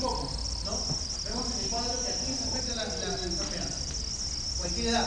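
A lecturer's voice, faint and distant, speaking in a large hall. A steady high-pitched whine sets in suddenly and holds underneath it.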